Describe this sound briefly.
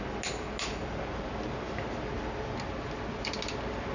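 Click-type torque wrench tightening intake manifold bolts on a small-block V8.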